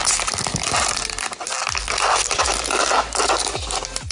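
Foil wrapper of a Pokémon card booster pack crinkling and crackling as it is handled and opened, in a dense run of irregular crackles with a short lull about halfway through.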